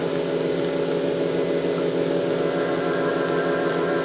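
A steady electrical hum made of several even, unchanging tones, with no knocks or other events.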